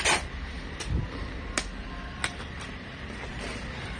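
A cardboard gift box in plastic wrap being handled and pulled open: a short rasping rustle at the start, a dull thump about a second in, then a couple of light clicks.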